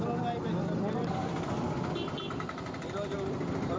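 Men's voices talking and calling out over the steady noise of street traffic, with a motor vehicle's engine running.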